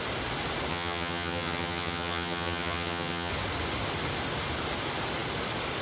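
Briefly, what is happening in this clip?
Small waterfall spilling from a stone arch into a pond: a steady, even rush of falling water.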